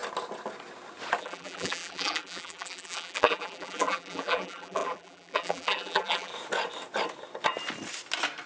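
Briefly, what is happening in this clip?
Stainless steel pipe couplers being handled and threaded onto the ports of a stainless steel UV chamber: a steady run of short metallic clicks, clinks and scrapes.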